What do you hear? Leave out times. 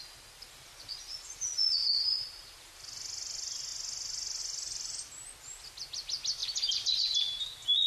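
Songbirds singing: a string of varied chirping phrases and fast trills.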